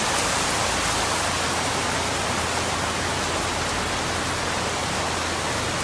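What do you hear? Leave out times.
Heavy rain and hail drumming on a car's roof and windshield, heard from inside the car as a dense patter full of sharp ticks.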